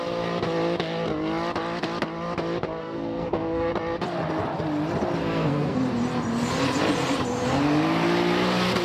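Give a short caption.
Twin-turbo 3.8-litre V6 of a Hyundai Genesis Coupe drift car, its revs rising and falling again and again as it slides, with the rear tyres squealing and spinning throughout.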